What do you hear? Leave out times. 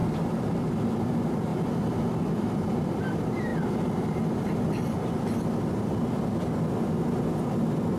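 Cabin noise of a Boeing 777-300ER with GE90-115B engines in cruise, heard from a window seat over the wing: a steady, even low drone of airflow and engines.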